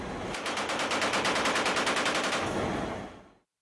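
Machine gun firing one long, rapid, even burst from an aircraft's open ramp, fading out about three and a half seconds in.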